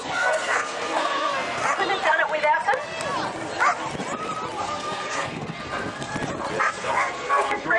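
Dogs barking during a flyball race, over a constant din of people's voices and calls.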